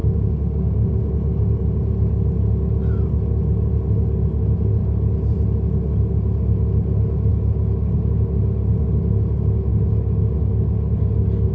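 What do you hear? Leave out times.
Cummins ISL9 inline-six diesel of a 2010 NABI 40-SFW transit bus running at a constant engine speed: a low, even drone with no revving up or down.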